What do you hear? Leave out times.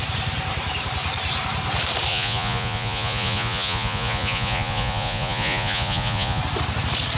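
A small engine running steadily in the background, with a few short scrapes and crunches as a hand-held punch is pushed through plastic mulch film into the soil to make seed holes.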